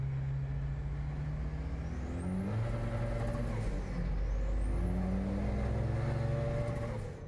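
Tuned turbocharged Volvo 940 accelerating hard, heard from inside the cabin: the engine note climbs through the gears with two gear changes, about two and a half and four seconds in. A high whistle rises with each pull as the boost builds.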